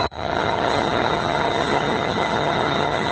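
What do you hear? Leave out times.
Train rolling slowly into a station behind a locomotive, its wheels squealing with a high, steady tone over the running noise.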